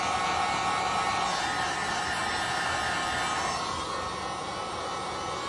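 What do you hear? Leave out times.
Heat gun blowing hot air into a cup of epoxy resin to warm and thin it, running steadily.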